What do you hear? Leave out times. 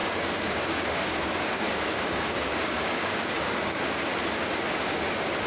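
Heavy rain falling in a steady downpour, a loud, even hiss with no let-up.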